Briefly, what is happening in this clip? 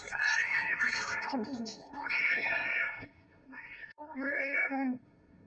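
Cat caterwauling: a run of long, wavering yowls that rise and fall in pitch, about six of them.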